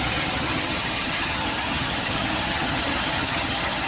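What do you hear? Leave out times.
Sawmill machinery running steadily, a continuous engine-like drone with faint steady tones.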